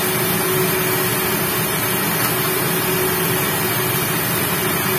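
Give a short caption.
Chicken pieces sizzling in a frying pan on an induction cooktop, over the cooktop's steady fan hum.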